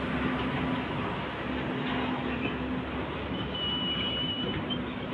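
Fuel tanker semi-trailer truck passing close by at low speed: steady engine drone and rolling tyre noise on the wet road. A thin high squeal sounds for about a second, starting about three and a half seconds in.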